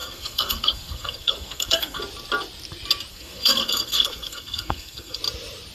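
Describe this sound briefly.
Pliers working steel wire around the corners of a steel plate on a tractor seat's spring base: irregular metallic clicks, clinks and scrapes as the wire is twisted tight.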